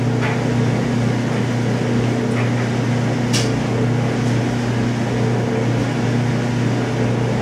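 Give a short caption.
Steady mechanical hum with a low drone, with a few faint ticks scattered through it.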